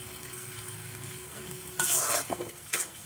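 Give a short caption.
Onions and peas sizzling in an iron kadhai over a gas flame.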